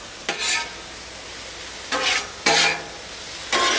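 Spatula scraping and turning chicken on a Blackstone griddle's flat steel top, four short scrapes over a steady sizzle of chicken frying in soy sauce.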